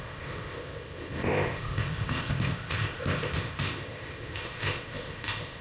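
Clicks and knocks of an INGCO 20V cordless drill being handled as its keyless chuck is turned and a bit fitted, with one louder knock about one and a half seconds in and lighter irregular clicks after it.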